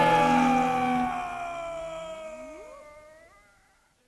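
The last ringing notes of a heavy metal track fading out. A wailing tone slides down in pitch and then sweeps upward as everything dies away, about three seconds in.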